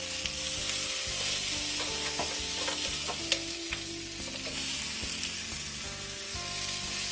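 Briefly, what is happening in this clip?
Potato and capsicum sabzi sizzling steadily in a frying pan as it is stirred with a wooden spatula and the chopped tomatoes go in. A few sharp clicks of the spatula against the pan come through the sizzle.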